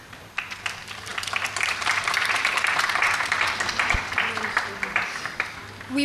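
Audience applauding with many quick hand claps. It starts about half a second in, builds, then thins out near the end.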